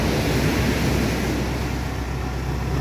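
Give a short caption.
Diesel launch tractor running steadily, with surf breaking.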